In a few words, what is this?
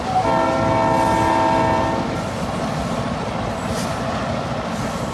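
train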